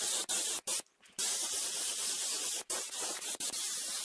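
Polyurethane lacquer being sprayed: a steady spray hiss, broken by several short pauses as the spray is let off, the longest about a second in, stopping at the end.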